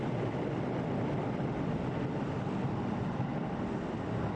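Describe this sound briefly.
Sotetsu electric train pulling out of an underground station platform: the steady rumble of the cars rolling past.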